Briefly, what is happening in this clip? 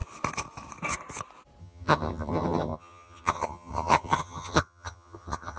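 White plastic threaded pipe fittings being handled: irregular sharp clicks and knocks of plastic against plastic.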